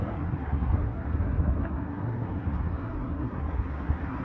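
Steady low outdoor rumble of background ambience, with no crossing bells or train sound.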